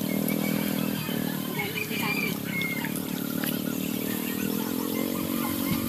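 A steady low hum, like a motor running, that steps slightly higher in pitch about four and a half seconds in, with short bird chirps scattered over it.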